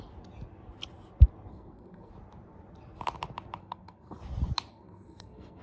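Clicks and taps of a small clear round plastic piece being handled close to the microphone. There is a single low thump about one and a half seconds in, then a quick run of about six clicks just past three seconds, and a rustle ending in a sharp click near five seconds.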